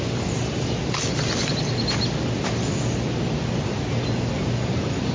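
Outdoor background by a pond: a steady low rumble, with a couple of sharp clicks and a short run of quick high ticks about one and a half seconds in.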